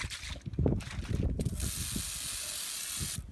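Aerosol can of foaming engine degreaser spraying. There is a steady hiss of about a second and a half, starting about one and a half seconds in and cutting off sharply. It comes after some irregular handling and rustling sounds.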